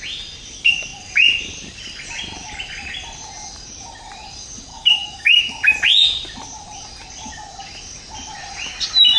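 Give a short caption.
Birds chirping.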